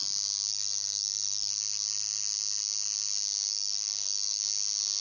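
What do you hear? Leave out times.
Tattoo machine buzzing steadily as the needle works ink into skin.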